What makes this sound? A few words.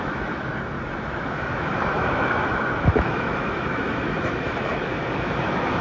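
ocean waves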